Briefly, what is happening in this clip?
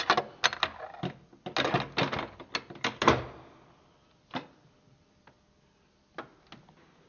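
Large iron key rattling and turning in the old lock of a heavy wooden door.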